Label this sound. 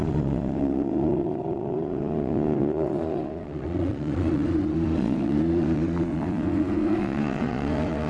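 car engine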